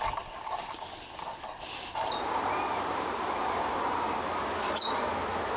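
Light knocks and clatter from a camera tripod being handled. Then, from about two seconds in, a steady outdoor hiss with a few short, high bird chirps.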